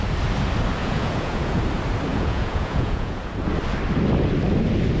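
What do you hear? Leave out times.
Wind buffeting the microphone over the rushing wash of sea water at the bow of a square-rigged brigantine under sail.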